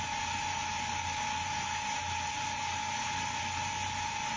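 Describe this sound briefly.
Tape recorder rewinding.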